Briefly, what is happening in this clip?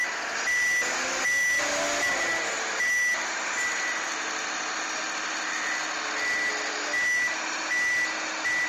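Ponsse Elephant King forwarder's Mercedes-Benz OM926 diesel engine running steadily, revving up and back down a few times. A high-pitched warning beeper sounds in runs of beeps throughout.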